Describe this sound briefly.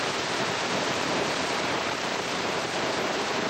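Ariane 5's two solid rocket boosters and Vulcain main engine during the climb after liftoff.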